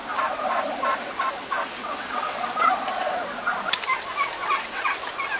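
A flock of wild turkeys calling from their roost tree: a faint, overlapping run of short, soft calls repeated many times, with one longer note near the middle.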